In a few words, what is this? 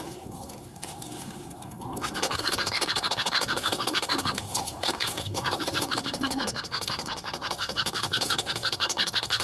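rodent chewing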